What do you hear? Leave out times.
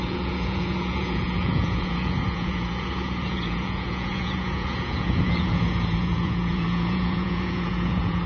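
Kubota M6040 SU tractor's diesel engine running steadily under load as it cultivates flooded paddy mud.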